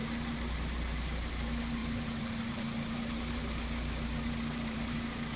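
2012 Hyundai Genesis Coupe 2.0T's turbocharged 2.0-litre inline-four idling steadily and quietly just after it first fires up, a steady low hum, while its cooling system is being filled and bled.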